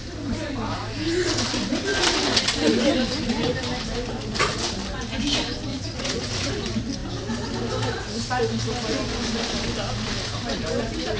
Uilebomen, Den Haag, Nederland - Conversations in the library
People talking in our Central Public Library.
24 June, 17:58